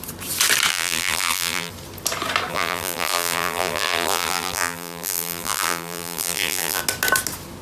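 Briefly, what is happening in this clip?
Plastic bags crinkling and small toys being picked up, set down and tapped on a paper sheet, in quick runs of clicks and rustles.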